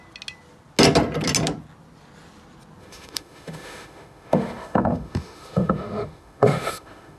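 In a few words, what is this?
wood and metal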